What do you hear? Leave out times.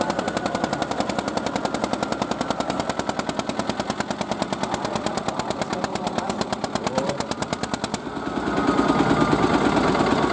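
Single-cylinder tractor diesel of 1.3 litres and 15 PS running under load as it pulls the weight sled, a rapid, steady pounding knock.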